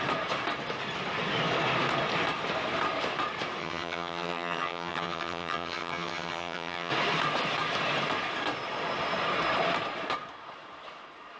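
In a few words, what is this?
steam train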